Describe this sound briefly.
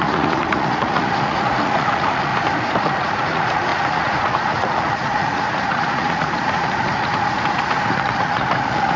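Miniature steam locomotive running along the track: a steady noise of steam and running gear with a few clicks from the wheels on the rails.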